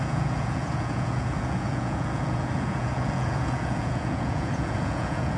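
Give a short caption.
Combine harvester's diesel engine and threshing machinery running steadily under load while harvesting rice, a continuous low drone.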